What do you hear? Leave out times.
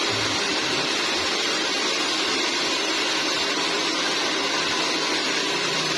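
Steady whooshing hiss of a motor-driven air blower running without a break.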